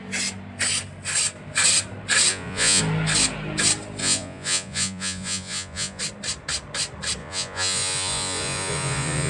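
LPG flushing gas hissing out of a refrigerator's condenser pipe in rhythmic spurts, driven by the running compressor. The spurts come faster and faster, then stop about seven and a half seconds in and give way to a steady hiss with a low hum.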